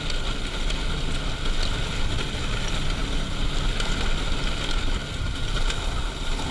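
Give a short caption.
Motorcycle being ridden over a rough gravel and dirt track: the engine runs under wind rumble on the microphone, with occasional sharp knocks as the bike jolts over stones.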